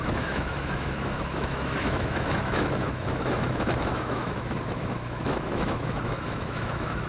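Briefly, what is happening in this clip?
Motorcycle engine running steadily while riding along, with wind and road noise on the camera's microphone.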